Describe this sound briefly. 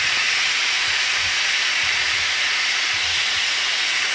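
Slices of lean pork sizzling steadily in hot oil in a frying pan while they are turned over. The meat is being seared on both sides to seal in its juices.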